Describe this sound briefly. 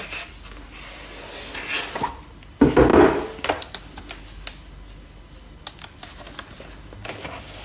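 Cardboard packaging and a large paperback photo book being handled: cardboard flaps knocking and paper sliding.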